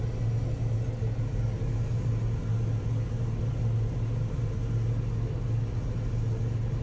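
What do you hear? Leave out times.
Heavy farm machinery running steadily during peanut harvesting: a tractor engine and peanut combine at work, an even low drone with a faint steady hum above it.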